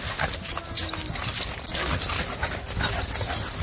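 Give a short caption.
Dogs running fast across a concrete patio, their paws and claws striking the paving in quick, irregular footfalls.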